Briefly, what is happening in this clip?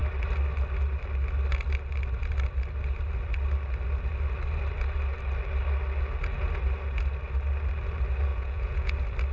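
Steady low rumble of wind buffeting the microphone and road noise from riding a bicycle, with a few faint scattered ticks.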